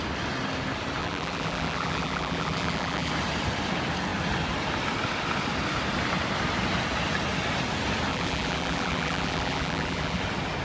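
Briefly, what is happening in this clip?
Steady hiss and rumble of distant city traffic, even throughout with no distinct events.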